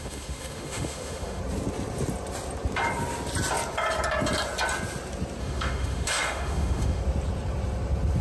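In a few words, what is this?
telehandler engine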